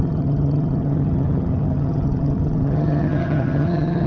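Kawasaki cruiser motorcycle engine running at highway speed, with wind rumbling on the microphone. About three seconds in, a higher whine joins and rises slightly in pitch.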